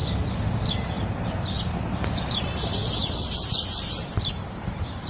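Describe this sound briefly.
Small birds chirping over and over in the surrounding trees.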